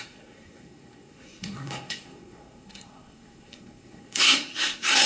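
Cordless impact driver driving a wood screw into a bamboo drawer panel in three short, loud bursts near the end, after a few light knocks of the panels being handled.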